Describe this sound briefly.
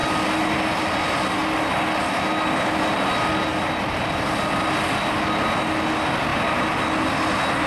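Airbus A350's Rolls-Royce Trent XWB jet engines at taxi power: a steady rushing noise with a whine held on a few pitches.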